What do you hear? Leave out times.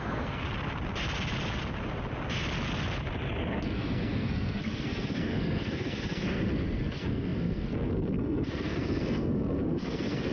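Ka-52 attack helicopter running steadily, a dense rotor and engine noise.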